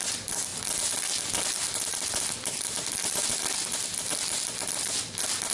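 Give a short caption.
Cracker Barrel ground fountain firework burning, a steady spray of sparks with a continuous hiss and rapid crackling pops.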